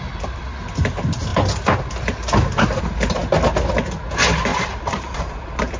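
Irregular knocks and clicks, a loud pair about one and a half seconds in, with a brief rustle a little after the middle.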